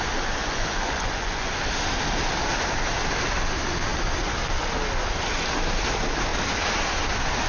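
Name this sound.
ocean waves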